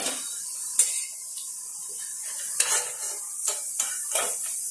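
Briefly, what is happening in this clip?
Pakoras deep-frying in hot oil in an iron kadai, the oil sizzling steadily, while a steel spatula repeatedly scrapes and clinks against the pan and a steel plate as the fried pakoras are lifted out.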